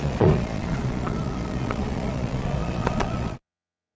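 A single sharp knock about half a second in and a few faint clicks near the end, over a low background hum. The sound cuts off abruptly shortly before the end.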